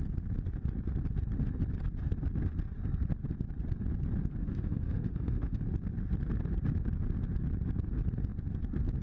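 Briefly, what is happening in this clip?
Motorcycle running at steady highway speed, its engine noise mixed with a steady low rush of wind on the microphone.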